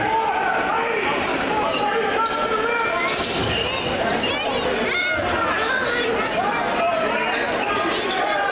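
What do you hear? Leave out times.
A basketball dribbling on a hardwood gym floor during a game, with spectators' voices carrying through the large, echoing hall.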